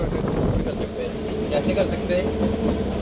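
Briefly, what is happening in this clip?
Narrow-gauge toy train coaches running along the track, heard from an open doorway of a moving coach: a loud, steady rumble of wheels on rail with rushing air.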